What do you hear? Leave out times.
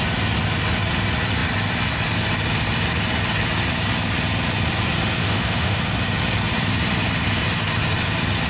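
High-pressure steam cleaner blasting algae off sandstone: the steady hiss of the steam jet from the lance over the constant drone of the machine's engine and pump.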